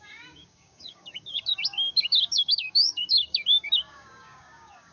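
A caged kecial kuning (yellow white-eye) singing a loud, fast burst of quick up-and-down whistled notes, starting about a second in and stopping suddenly about three seconds later.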